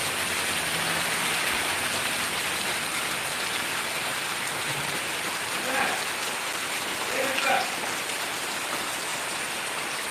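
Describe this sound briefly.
Heavy rain falling steadily, a dense even hiss, with a few brief louder knocks or splashes scattered through it.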